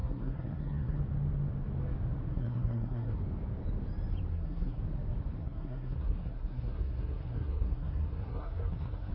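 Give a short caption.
Car creeping forward with its engine running, a steady low rumble and hum heard from inside the vehicle.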